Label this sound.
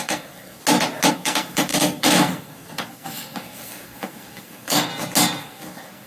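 handling noise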